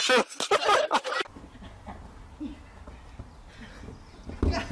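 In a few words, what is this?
human voice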